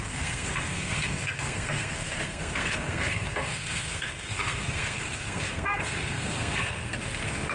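Fried noodles sizzling in a large wok as a spatula scrapes and tosses them against the pan in repeated strokes. A short horn toot sounds about five and a half seconds in.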